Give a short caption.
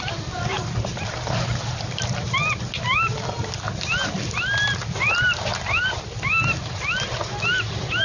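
Newborn Jack Russell puppy squeaking.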